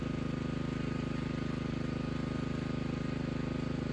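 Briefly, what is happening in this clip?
Billy Goat hydraulic brush hog's engine running steadily while the walk-behind cutter mows through overgrown grass and weeds.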